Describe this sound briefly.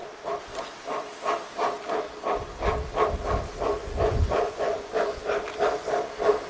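Narrow-gauge (760 mm) steam locomotive approaching.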